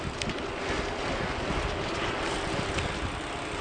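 Wind buffeting the microphone of a camera carried on a moving bicycle: an uneven low rumble with a faint steady tone underneath.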